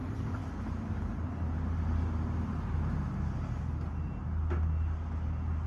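Steady low drone of a running vehicle engine over a background of noise, with one sharp click a little before the five-second mark.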